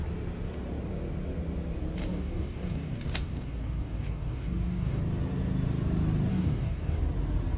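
Protective plastic film crackling as it is peeled and handled on a new metal-bodied hair clipper: a few short crackles near the start and again about two to three seconds in, over a low steady hum.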